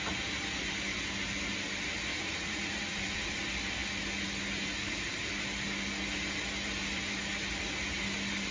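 Brandt KD 67 C edgebander running with no panel fed through: a steady hum from its motors under an even rushing hiss.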